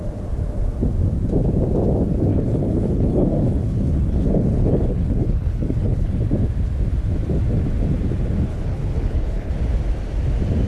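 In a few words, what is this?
jet engine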